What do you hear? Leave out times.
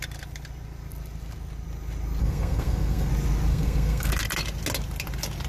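A car creeping forward with a low rumble while its tyre crushes objects laid on the road, giving several separate bursts of sharp cracking and crunching.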